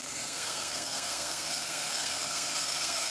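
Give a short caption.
Cherry tomatoes, onion and garlic sizzling in olive oil in a steel saucepan.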